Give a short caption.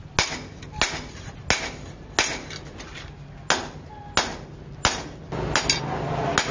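Hand hammer forging a red-hot steel farmer's knife blade, cut from a disc plough, on an anvil.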